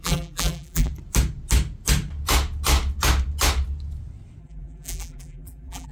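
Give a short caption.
Hammer striking metal: a short quick burst of taps on an anvil.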